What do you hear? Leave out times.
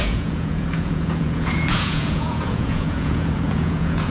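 Inline hockey play in an echoing indoor rink: scattered sharp clacks of sticks and puck.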